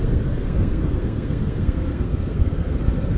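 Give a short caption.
Honda ADV150 scooter being ridden.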